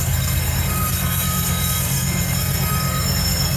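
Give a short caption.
Mid-train GE ES44AC diesel locomotives at full throttle on a heavy coal train climbing a snowy grade, with a deep, steady engine rumble. Over it runs a thin, steady squeal and grinding from the wheels slipping on the snow-covered rail under full power.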